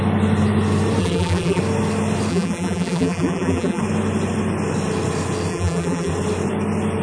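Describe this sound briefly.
Hitachi hydraulic excavator's diesel engine running steadily, a low even hum, as the machine swings its upper body around after dumping a load of gravel.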